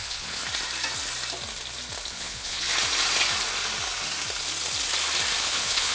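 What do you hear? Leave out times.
Chicken breast pieces sizzling in hot coconut oil in a stainless steel pan as they are laid in with tongs.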